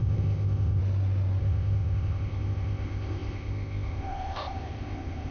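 Light propeller aircraft's piston engine droning, heard from inside the cabin, with the drone dropping lower about two seconds in. A faint steady high tone sounds over it in the last two seconds.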